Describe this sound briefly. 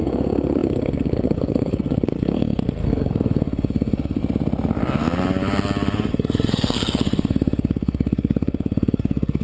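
Dirt bike engine running under way, heard from the rider's helmet.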